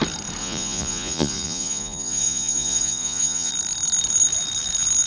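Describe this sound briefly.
Spinning reel being cranked while fighting a bass, giving a steady high whine, with a rain jacket rustling against the chest camera.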